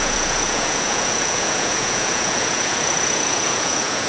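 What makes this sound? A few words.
insect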